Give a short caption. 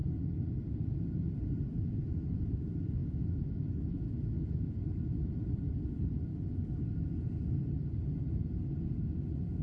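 Jet airliner cabin noise while taxiing: a steady low rumble with a faint, even engine whine above it.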